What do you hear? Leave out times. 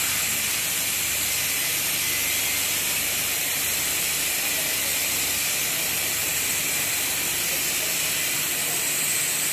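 TIG welding arc burning unbroken on a pipe-to-slip-on-flange joint: a steady hiss with a low, even hum beneath it.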